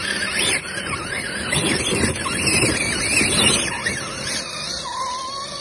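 Traxxas TRX-4 RC crawler's electric motor and gearbox whining, the pitch rising and falling with the throttle. The tyres spin in the dirt and snow, adding a gritty scrabbling that is loudest in the middle.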